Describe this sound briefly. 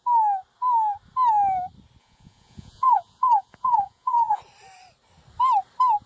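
Dachshund puppy howling: three runs of short, high yips falling in pitch, each run ending in a longer drawn-out howl.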